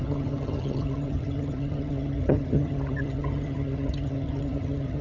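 A person drinking from a mug: small liquid sipping sounds, with a sharp knock about halfway through and a softer one just after, over a steady hum.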